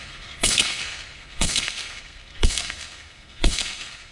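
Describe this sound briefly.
Ruger 10/22 semi-automatic .22 LR rifle firing ten single shots, each a sharp crack with a short echo.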